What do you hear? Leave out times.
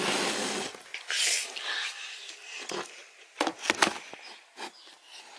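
Handling noise from a phone being picked up and moved: a rush of rubbing against the microphone.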